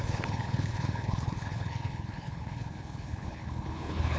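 A small engine running steadily with a low, even pulse, and one sharp click about half a second in.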